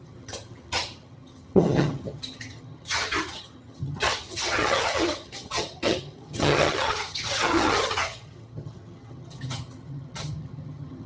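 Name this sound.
packing tape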